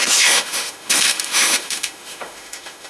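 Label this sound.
hammer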